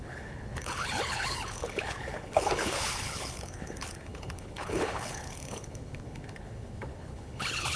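Spinning reel being cranked while a hooked wiper (hybrid striped bass) is reeled in, with about four short bursts of water splashing as the fish fights.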